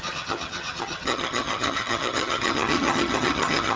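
Small hand hacksaw cutting through a hard plastic pin header in quick, regular back-and-forth scraping strokes, growing louder about a second in.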